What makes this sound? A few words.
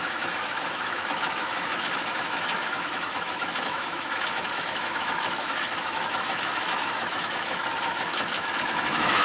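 outboard motor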